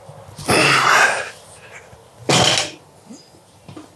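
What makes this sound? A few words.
barbell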